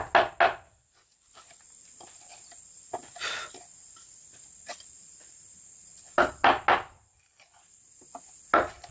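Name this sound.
wood striking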